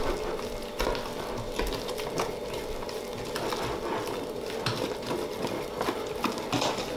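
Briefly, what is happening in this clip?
A spatula stirring thick mashed potato and egg yolk in a stainless steel pot, scraping along the sides, with a few sharp knocks of the spatula against the metal.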